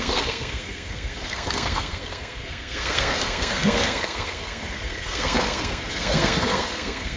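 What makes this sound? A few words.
ocean waves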